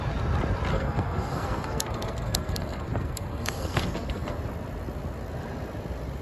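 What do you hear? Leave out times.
Wind buffeting the microphone of a camera on a moving electric-assist bicycle, mixed with tyre and road noise.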